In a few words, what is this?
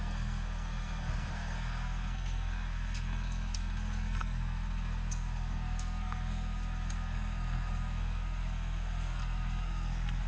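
tractor engine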